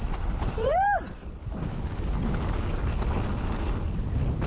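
Wind buffeting the microphone in a steady low rumble, with one short voice cry that rises and falls in pitch about a second in.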